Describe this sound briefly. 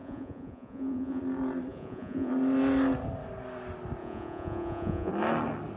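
Aston Martin sports car engines at a race circuit.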